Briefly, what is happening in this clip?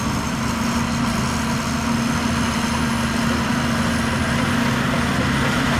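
SHANTUI crawler bulldozer's diesel engine running steadily under load.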